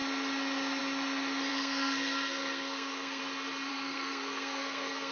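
Heat gun running steadily, its fan whirring and blowing hot air to soften plexiglass for bending, with a steady hum under the air noise; a little quieter about two and a half seconds in.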